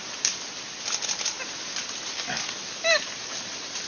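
Scattered light crackles and rustles, as of dry leaf litter being disturbed. About three seconds in comes one short, clear animal call, the loudest sound.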